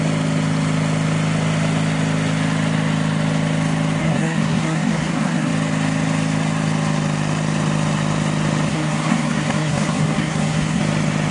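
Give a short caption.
Sears Roper GT18 garden tractor's 18 hp Briggs & Stratton horizontal twin running steadily, driving a 42-inch shaft-driven snowblower that is throwing snow.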